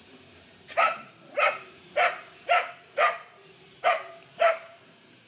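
A dog barking seven times in quick succession, about two barks a second, starting about a second in, with a short pause before the last two: play barking as dogs romp together.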